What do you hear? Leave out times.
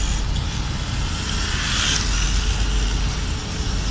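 1/10-scale brushless electric RC car running on concrete.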